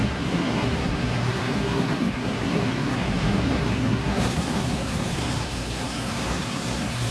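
Steady rush of running water from a hose; about halfway through a brighter, hissing spray joins as water is jetted over a freshly cut yellowtail to flush out its blood.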